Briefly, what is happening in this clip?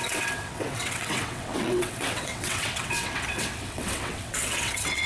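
Freshly popped popcorn pouring out of a metal pot into a large ceramic bowl.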